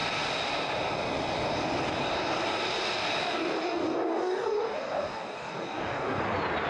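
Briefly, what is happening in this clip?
Single-engine F-35A Lightning II fighter with a Pratt & Whitney F135 turbofan, a loud continuous jet rumble with a steady high whine as it manoeuvres overhead.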